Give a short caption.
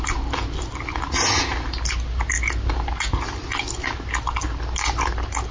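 Raw green chili peppers (cheongyang gochu) being bitten and chewed close to the microphone.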